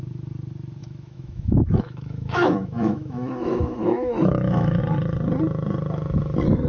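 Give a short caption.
Lions growling and snarling loudly while a male lion is mounted over a lioness in mating. A low rumble comes first.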